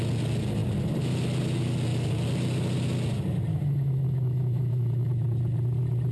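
UMP dirt stock car's V8 engine heard loud from inside the cockpit. It runs hard, then its note falls to a lower steady pitch about three seconds in as the car slows after its timed qualifying lap. The sound cuts off suddenly near the end.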